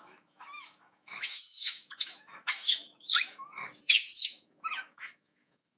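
Baby long-tailed macaque squealing: a rapid run of about ten short, shrill, high-pitched calls whose pitch sweeps up and down, loudest in the middle.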